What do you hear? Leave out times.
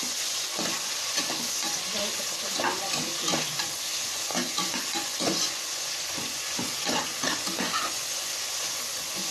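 Sliced onions sizzling in hot groundnut oil and ghee in a pressure cooker, stirred with a ladle that clicks and scrapes against the pot many times at irregular intervals.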